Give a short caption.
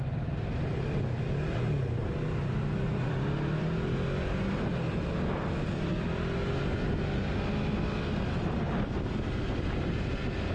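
Yamaha MT-03 motorcycle engine running under way, its pitch rising and dipping several times as the rider works the throttle, over steady wind noise on the microphone.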